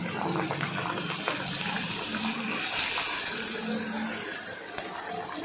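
Golgappa puris deep-frying in hot oil: a steady sizzling and bubbling hiss, with a few light clicks, the first about half a second in, as a steel slotted spoon presses and turns them.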